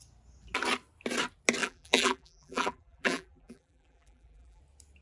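A spatula scraping and stirring spice powder in a clay pot: six quick scraping strokes, about two a second, starting a little over half a second in and stopping about three and a half seconds in.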